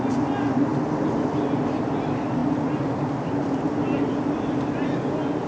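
Indistinct, distant voices from a group of players gathered in a huddle, over a steady low background hum.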